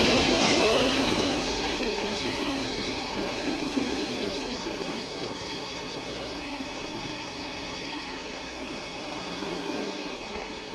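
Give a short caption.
EIC Jantar express train passing on the rails.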